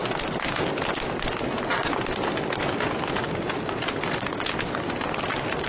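Wood fire in a fireplace crackling: irregular sharp pops and snaps from the burning logs and embers over a soft steady hiss.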